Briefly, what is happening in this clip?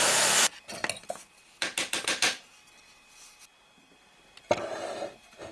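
Drill press boring into a pine board with a Forstner bit.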